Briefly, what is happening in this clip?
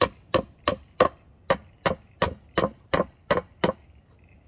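Claw hammer driving nails into a sawn timber board.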